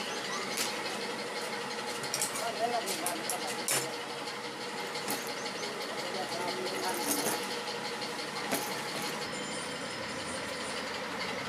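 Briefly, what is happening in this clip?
A finished fabric backpack being handled and lifted: a scatter of light clicks and knocks.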